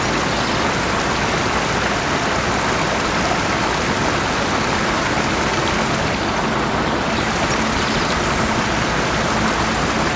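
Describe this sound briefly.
Steady rushing of swift-flowing river water.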